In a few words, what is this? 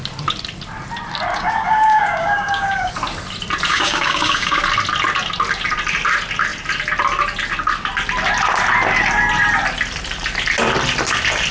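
frying oil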